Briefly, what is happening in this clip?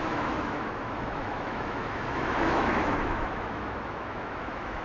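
Street traffic noise: a steady wash of car engines and tyres.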